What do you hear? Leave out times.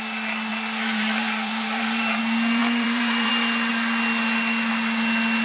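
Electric palm sander running steadily with coarse 36-grit paper against the face of a cast-iron brake rotor, a constant motor hum under the scratchy rasp of the paper: the rotor's scored braking surface is being sanded smooth.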